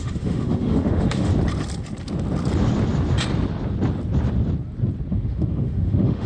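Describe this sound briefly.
Heavy wind buffeting the camera microphone with a constant low rumble, broken by a few sharp knocks.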